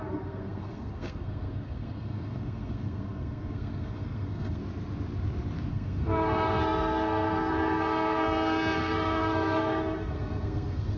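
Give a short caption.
Approaching CSX freight train, led by AC4400CW and ES44AH locomotives, sounding its multi-note air horn.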